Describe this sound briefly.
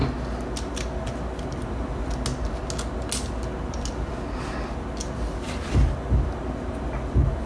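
Plastic pieces of a 5x5 Rubik's cube clicking and tapping as they are handled and fitted into the partly assembled cube, with a few soft knocks.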